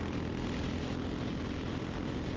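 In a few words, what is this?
kart engine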